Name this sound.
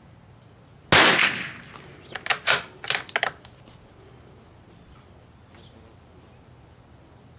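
rifle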